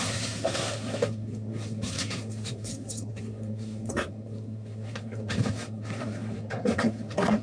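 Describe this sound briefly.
Household handling noises: scattered light knocks, clicks and rustling as things are moved about, over a steady low hum.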